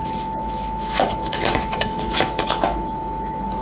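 A deck of tarot cards being shuffled and handled by hand: about ten sharp card clicks and slaps over nearly two seconds, starting about a second in.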